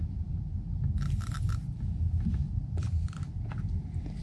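Aerosol can of penetrating oil sprayed through its straw onto rusty bolts. It gives several short hisses about a second in, then a couple more about three seconds in, over a steady low rumble.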